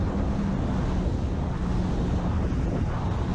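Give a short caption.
Jet ski engine running under way.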